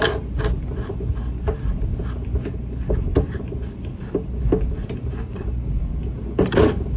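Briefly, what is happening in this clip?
A metal beer nut being threaded by hand onto an empty keg detector's fitting: scattered small clicks and scrapes of the threads and fingers, with a few sharper knocks.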